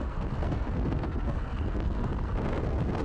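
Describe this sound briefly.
Very loud, steady rush of wind and road noise from a moving car.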